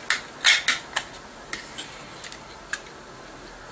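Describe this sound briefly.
Scattered small clicks and taps of fingers fitting a cable into a connector on the JVC GY-HD201E camcorder's circuit board.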